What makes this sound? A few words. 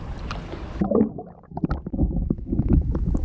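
underwater water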